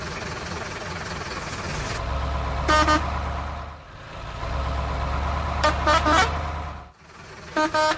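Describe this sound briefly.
Truck sounds: a truck engine rumbling, with a horn tooting in short blasts.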